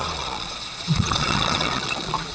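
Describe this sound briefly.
Scuba breathing heard underwater: a regulator hissing on each inhale and exhaled bubbles gurgling out in bursts.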